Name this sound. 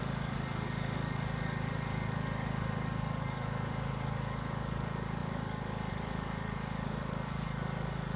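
lawn mower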